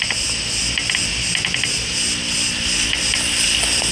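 Cricket chirping: short pulsed chirps of two to four quick clicks, repeating every half second to a second, over a faint steady background hum.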